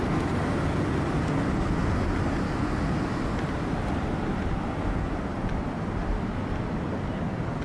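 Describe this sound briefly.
Steady city background hum of the kind traffic makes heard from a side lane.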